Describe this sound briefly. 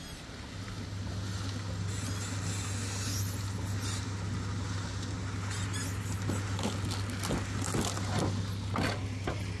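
Portable concrete mixer running with a steady low hum.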